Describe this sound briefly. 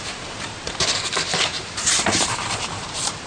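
Paper page of a hardcover picture book being turned by hand.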